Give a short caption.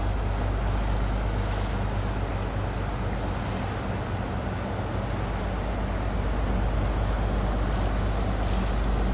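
Steady low engine drone of a large ferry passing close by.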